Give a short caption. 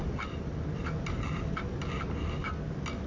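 Cats eating wet food from a stainless steel dish.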